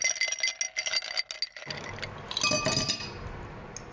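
Ice cubes tumbling out of a ceramic jug into a drinking glass, clinking against the glass: a quick run of clinks over the first two seconds, then another cluster about three seconds in.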